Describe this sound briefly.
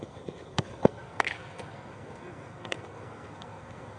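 Baseball practice.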